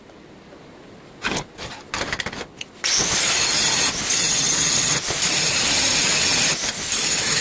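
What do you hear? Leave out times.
Steel parts handled on a steel welding table: scattered clinks, knocks and scrapes of flat bar and gussets being fitted.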